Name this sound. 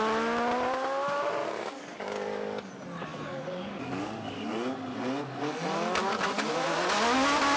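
race car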